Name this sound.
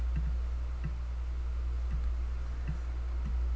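ticking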